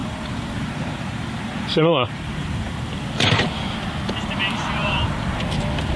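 Steady low outdoor rumble, with a short voiced exclamation about two seconds in and a single sharp knock about a second and a half later.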